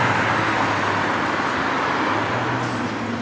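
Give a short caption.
Road traffic noise.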